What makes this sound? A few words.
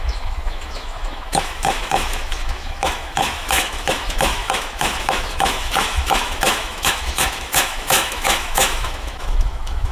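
hammer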